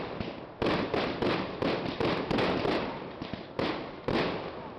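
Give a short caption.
Aerial fireworks barrage.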